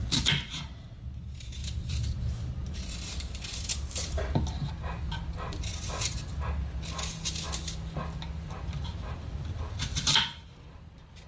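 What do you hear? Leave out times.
A small paring knife knocking and scraping on a wooden cutting board while apple quarters are peeled and cut, with apple pieces clinking into a ceramic dish. The sharp knocks are irregular, over a steady low hum.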